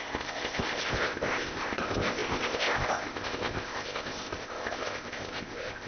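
Latex modelling balloon being twisted by hand: rubber rubbing and creaking against itself and the fingers, with a few sharp clicks along the way.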